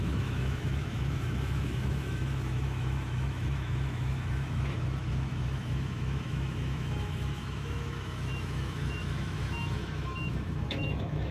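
Kubota DC-70 combine harvester's diesel engine running steadily as the machine moves on its rubber tracks. In the second half, a series of short, evenly spaced high beeps sounds over it.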